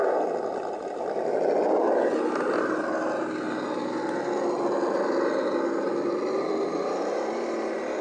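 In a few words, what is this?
RC car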